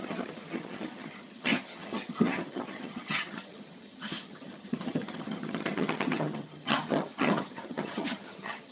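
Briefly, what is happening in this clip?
Chihuahua rolling and rubbing itself on a carpet after a bath: irregular scuffling of fur against carpet, mixed with the dog's breathing.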